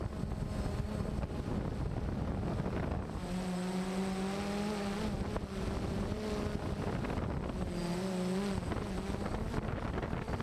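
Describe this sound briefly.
DJI Phantom quadcopter's motors and propellers buzzing, heard from the camera mounted on the drone. The pitch of the buzz shifts up and down as the motors speed up and slow down while it flies.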